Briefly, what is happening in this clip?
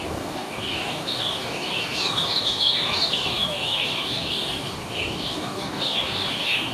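Several sooty-headed bulbuls calling at once in the trees: a continuous, overlapping run of short high chirps, with fainter lower notes now and then, over a steady outdoor hiss.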